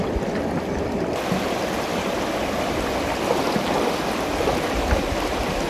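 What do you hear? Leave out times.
Puppies eating from a bamboo trough.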